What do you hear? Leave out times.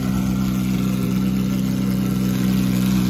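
Maserati MC12 Corsa's 6.0-litre V12 idling and being revved.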